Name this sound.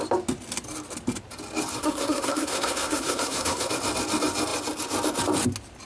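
wire brush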